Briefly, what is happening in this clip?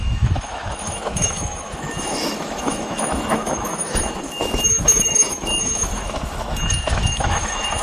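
Mountain bike riding over a rough dirt trail: the bike rattles and ticks with knocks and low rumble, over a steady high ringing.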